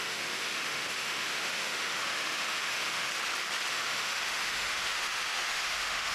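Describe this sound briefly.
Sugarcane field burning.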